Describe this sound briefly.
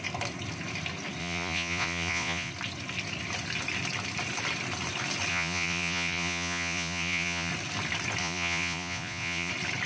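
Pieces of shark frying in hot oil in a wok.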